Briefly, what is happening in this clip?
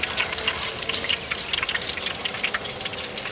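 Hot oil sizzling and crackling steadily in a wok as whole bananas deep-fry in their skins.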